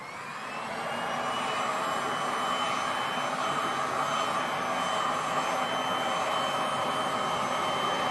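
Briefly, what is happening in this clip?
Electric heat gun switched on.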